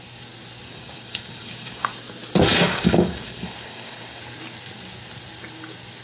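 A spoon scooping creamy macaroni and ground beef out of a pot and dropping it into a glass pie dish, with two loud scoop-and-drop sounds close together about two and a half seconds in. Otherwise quiet, with a faint low hum and a few light clicks.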